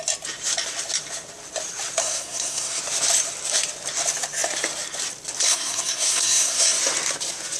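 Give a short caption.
Fabric canteen pouch rustling and scraping as a steel canteen cup and stove are worked down into it by hand, with irregular small clicks and light metal knocks.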